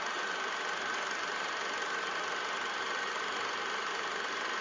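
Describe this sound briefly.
A steady mechanical running noise: an even clatter and hiss with a constant high whine.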